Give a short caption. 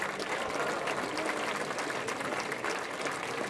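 Large audience applauding steadily, the clapping holding an even level throughout.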